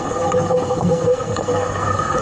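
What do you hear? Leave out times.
Scuba diver breathing through a regulator underwater: a hissing inhale through the demand valve alternates with a rush of exhaled bubbles, over several breath cycles, with a faint steady hum underneath.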